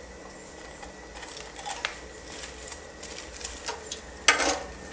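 Light scattered clicks and taps of hands handling a stopped Predator 212cc engine, with one louder knock about four and a half seconds in.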